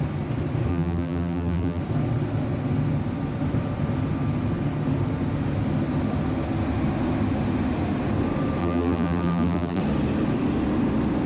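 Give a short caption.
A biomass wood pellet and sawdust burner running, its blower fan and burning flame making a loud steady noise with a low hum as it fires into a boiler furnace.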